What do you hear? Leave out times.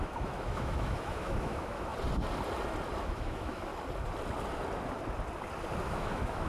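Small sea waves washing over rocks and pebbles, with wind buffeting the GoPro HERO3+ Black Edition's built-in microphone as a steady low rumble.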